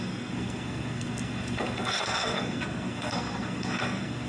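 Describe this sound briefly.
Steel saddle extension of a Harbor Freight Badland 3-ton floor jack being adjusted by hand to its top hole.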